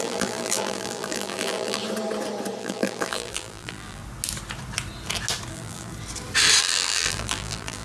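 Small clicks and scrapes of a pointed tool picking at adhesive on a tablet's frame, then, about six seconds in, a loud rustle of a thin plastic film sheet being handled for about a second.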